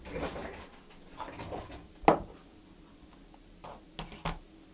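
Objects being handled and set down on a workbench: some rustling and clatter, one sharp knock a little over two seconds in, and a few lighter knocks near the end.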